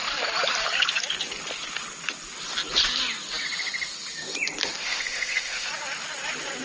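Steady high-pitched drone of insects, with two short rapid trills in the middle. There are two sharp clicks, one a little before the midpoint and one about two-thirds through, with a brief rustle between them.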